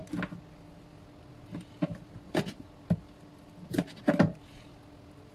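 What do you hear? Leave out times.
Hands rubbing, squeezing and turning wet raw chicken pieces in a plastic basin: irregular squelches, splashes and sharp knocks, with a few longer wet rubbing bursts. A faint steady hum runs underneath.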